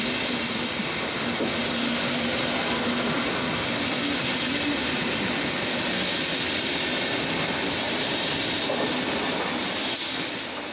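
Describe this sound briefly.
Locomotive-hauled Flixtrain passenger coaches roll past as the train pulls away. There is a steady rumble of wheels on rail.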